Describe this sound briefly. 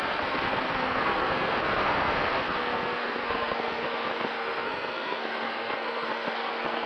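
Radio-controlled Cessna 188 model airplane heard from its onboard camera.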